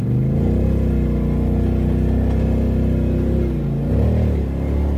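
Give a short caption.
2017 Polaris RZR XP4 Turbo's turbocharged twin-cylinder engine, breathing through an RJWC APX/AL aftermarket exhaust on the stock tune, pulling away and driving slowly: the revs rise and fall several times.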